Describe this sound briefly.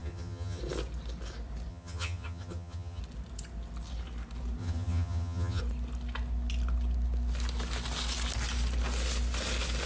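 Close-up biting and chewing of a boiled corn cob, kernels crunching in small clicks.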